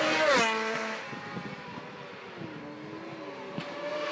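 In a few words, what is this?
motorcycle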